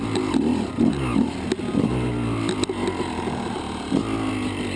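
Yamaha YZ250 two-stroke dirt bike engine, heard from on the bike, revving up and down repeatedly as the throttle is blipped at low speed, with a couple of sharp clicks.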